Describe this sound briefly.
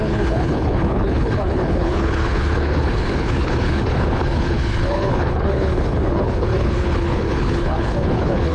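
Riding noise from a moving Yamaha motorcycle: a steady, loud rush of wind over the microphone mixed with the engine and tyre noise.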